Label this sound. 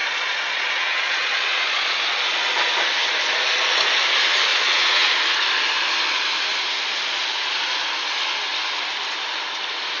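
passing vehicle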